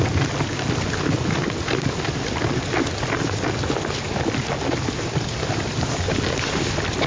Another recording of Amy's sheep. In this recording you can hear us opening and closing the little trailer on the back of the quad bike, with hay for the sheep in it.